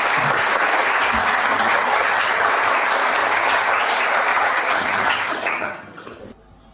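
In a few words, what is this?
applause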